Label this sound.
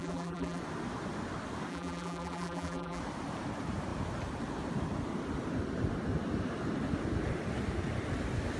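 ocean surf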